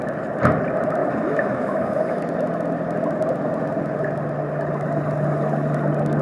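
Steady, muffled underwater ambient noise, with a low drone that grows stronger from about halfway and a single click about half a second in.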